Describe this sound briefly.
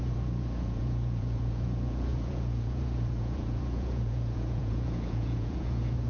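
Small outboard motor pushing an inflatable dinghy along at a steady speed: an even low engine hum with water rushing past the hull.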